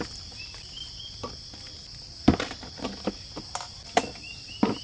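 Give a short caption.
Steady high-pitched insect chorus, pulsing into a trill now and then.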